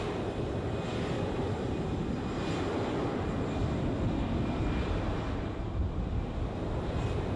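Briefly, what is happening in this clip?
Airbus A320-200's jet engines spooling up to takeoff thrust for the takeoff roll.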